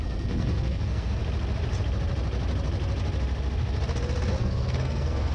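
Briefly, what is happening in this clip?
Hako 1900 DA compact tractor's diesel engine running steadily under load as it pushes a front-loader manure scraper through muck.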